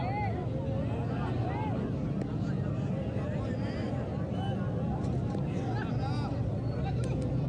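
Crowd of spectators around a kabaddi court: many overlapping voices calling out and chattering over a steady low rumble.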